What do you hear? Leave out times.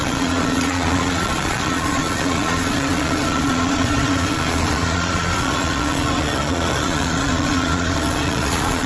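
Automatic carousel screen printing press running: a steady mechanical hum with a held low tone that breaks off briefly a few times, over a broad machine noise.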